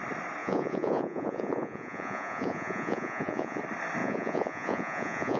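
Crawler bulldozer's diesel engine running as a rough, steady drone, mixed with wind buffeting the microphone.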